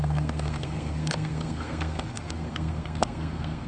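A handheld camera is handled as it swings round, making scattered light clicks and taps, a sharper one about three seconds in, over a steady low hum.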